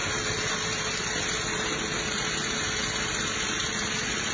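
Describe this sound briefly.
Sport motorcycle engine held at high revs in a burnout, running steadily and loudly while the rear tyre spins on the paving.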